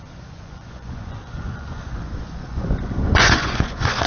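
Footsteps in dry grass coming closer, then loud rustling and knocks right at the microphone a little over three seconds in, as something is put down or handled beside it.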